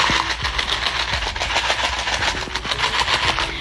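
Drinking from a red plastic cup held close to the phone's microphone: a rapid, crackly rattle of sips and handling noise.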